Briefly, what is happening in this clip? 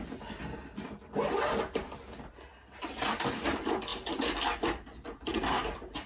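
Several short bursts of hiss from a pump-spray bottle of makeup setting spray being misted onto the face, with some handling noise.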